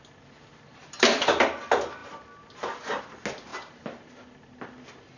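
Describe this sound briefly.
Metal tools and fittings being handled and set down.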